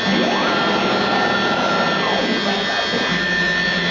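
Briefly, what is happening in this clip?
Homemade gantry CNC router running with a steady whirring motor noise, over which its stepper motors sing in pitched tones as the gantry moves.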